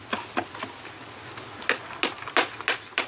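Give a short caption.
A flat tool smacks the rind of a halved pomegranate to knock the seeds out.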